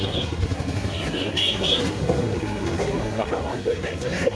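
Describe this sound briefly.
Steady low rumble of a moving city bus's engine and road noise heard from inside the cabin.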